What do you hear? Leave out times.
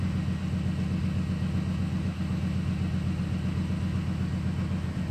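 Vehicle engine idling steadily with a low hum.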